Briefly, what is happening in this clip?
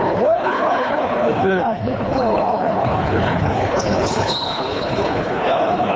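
A basketball bouncing on a gym's hardwood floor amid the crowd's chatter and shouts, echoing in the large hall.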